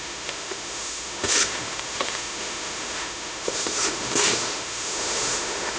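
Hands handling and unwrapping a flannel cloth bundle on a table, with soft rustling and a few brief sharp rustles, the loudest about four seconds in.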